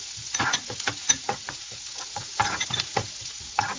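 Minced garlic sizzling in hot olive oil in a nonstick frying pan while a spatula stirs it, scraping and tapping the pan bottom over and over.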